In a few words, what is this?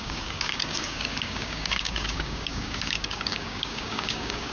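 footsteps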